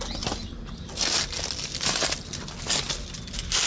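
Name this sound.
footsteps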